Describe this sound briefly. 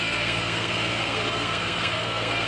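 Engine of a covered river passenger ferry running steadily under way, a constant low hum.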